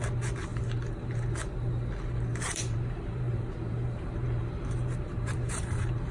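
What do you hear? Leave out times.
A small knife scoring the tough rind of a pomegranate: scattered short scratchy cuts and clicks.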